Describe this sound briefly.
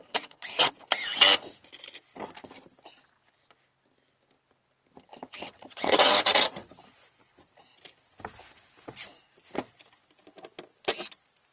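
DeWalt cordless drill driving screws into an OSB side panel in a few short runs.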